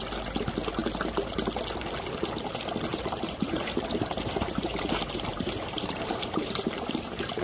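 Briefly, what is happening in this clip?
Water running and trickling steadily.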